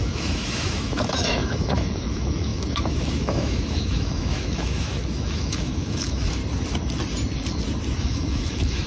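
A few sharp knocks of a kitchen knife striking a wooden cutting board while raw tuna is minced with green onions. The loudest knock comes about 1 seconds in and another near the end, over a steady low background noise.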